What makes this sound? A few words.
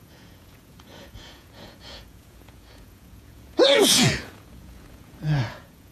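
sneeze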